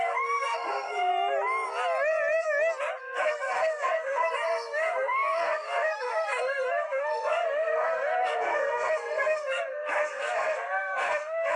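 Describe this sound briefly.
Huskies howling.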